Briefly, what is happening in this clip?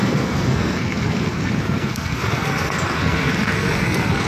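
Motorcycle riding along at a steady pace: a steady rush of wind over the microphone, mixed with engine and road noise.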